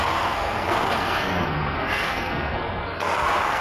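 A few sudden noisy thumps, each fading out over about half a second, the loudest about three seconds in: bare feet and heavy cotton practice uniforms of two jujutsu practitioners closing in for a grab on the dojo mat.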